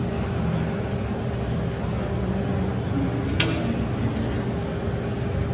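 CASE 580 EV electric backhoe loader digging, with the steady hum of the electric motor that drives its hydraulics, very quiet for a backhoe and set against the low din of an exhibition hall. There is one brief sharp knock about three seconds in.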